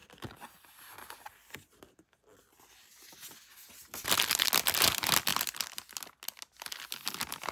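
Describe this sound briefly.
Packaging crinkling as a stationery haul package is handled and unwrapped.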